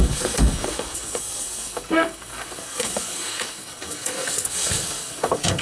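Knocks and clicks of a B-pillar trim cover being pressed and fastened into place on a Mercedes-Benz Fintail sedan: two sharp knocks in the first second, scattered light clicks, then a few more knocks near the end.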